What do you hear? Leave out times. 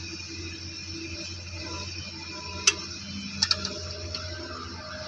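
Metal wrench clicking and clinking on the mounting bolts of a truck alternator being fitted.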